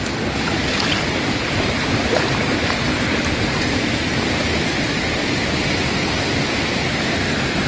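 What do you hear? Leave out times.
Shallow river running over rocks and stones: a steady rush of flowing water.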